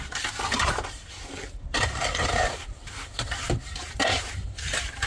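Scattered sharp knocks amid stretches of scraping and rubbing, as of hard materials being handled.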